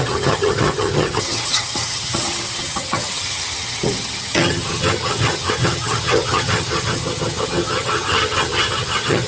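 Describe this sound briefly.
Chicken breasts sizzling on a Blackstone flat-top griddle, with a metal spatula clacking sharply against the steel plate a few times as the pieces are flipped.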